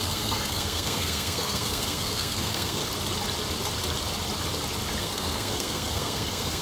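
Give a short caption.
Heavy rain falling steadily, a dense, even wash of drops with no thunder.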